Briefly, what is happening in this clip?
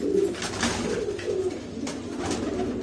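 Domestic pigeons cooing in a loft: many overlapping coos run on without a break, with a few brief clicks or rustles scattered through.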